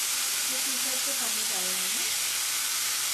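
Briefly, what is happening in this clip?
Wet, freshly washed basmati rice sizzling loudly in hot ghee and cumin seeds in a kadhai while it is stirred: a steady, even hiss.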